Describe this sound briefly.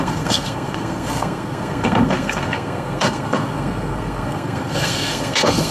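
Irregular sharp plastic clicks and knocks, more than a dozen, from an HP Officejet Pro 8100 inkjet printer's printhead carriage and latch being worked by hand and the printhead lifted out and handled.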